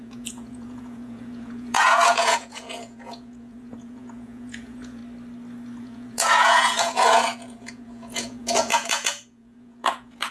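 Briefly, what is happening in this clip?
A utensil scraping and spreading meat sauce in a disposable aluminium foil pan, the foil crinkling and rattling in several short bursts.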